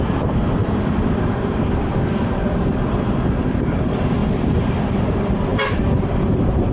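Steady rumble of a moving vehicle's engine and road noise, heard from on board with wind on the microphone. A brief sharp click comes about five and a half seconds in.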